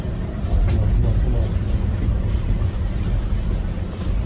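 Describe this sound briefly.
Subway train running, heard from inside the car: a steady low rumble with a faint high whine and a few short knocks.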